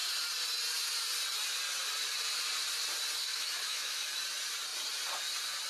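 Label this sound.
drone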